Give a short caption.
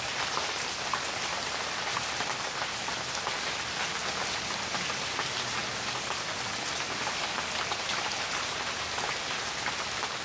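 Heavy rain falling steadily on wet ground and standing water.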